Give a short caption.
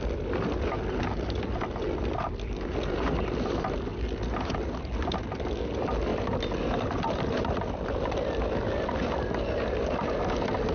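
RC scale crawler truck driving slowly over dry, cracked mud: a steady whir from its motor and gear drivetrain, rising and falling with the throttle, with scattered clicks and crunches as the tyres climb over hard dirt clods.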